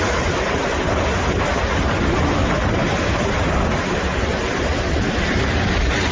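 Storm waves surging and crashing over a seawall in typhoon conditions, with strong wind buffeting the microphone in a steady, dense rush.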